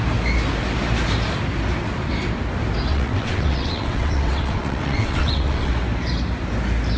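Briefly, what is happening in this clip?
Double-stack intermodal freight train rolling past close by: a steady rumble and clatter of steel wheels on rail from the loaded well cars, with brief high squeaks and clicks scattered through it.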